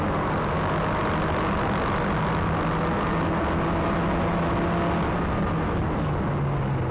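Mitsubishi Lancer Evolution VIII's turbocharged 2.0-litre four-cylinder engine running loud and steady under way, heard from inside the cabin along with road noise. Near the end the engine note falls, then jumps back up.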